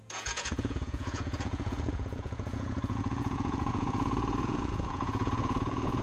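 Royal Enfield Himalayan's 411 cc single-cylinder engine running steadily as the motorcycle rides along, heard from on the bike. It comes in abruptly just after the start and cuts off just before the end.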